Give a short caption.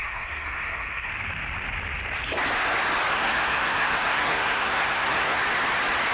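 Audience applauding, a dense, steady clatter of clapping loud enough to sound almost like hiss.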